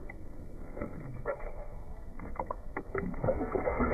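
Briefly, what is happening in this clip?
A released bass splashing and thrashing in shallow water.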